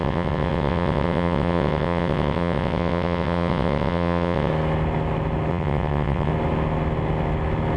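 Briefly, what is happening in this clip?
Paramotor engine and propeller running steadily at cruise power in flight, a constant engine note.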